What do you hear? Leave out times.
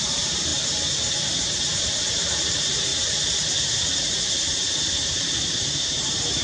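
A steady, high-pitched chorus of cicadas buzzing without a break.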